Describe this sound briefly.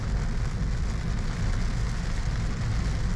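Steady low rumble of a car driving on a wet road, heard from inside the cabin, with rain hitting the windscreen.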